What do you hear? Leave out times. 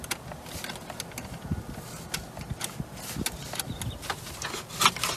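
Scattered light plastic clicks and knocks from hands working at a car's engine-bay air intake duct, trying to pull it free.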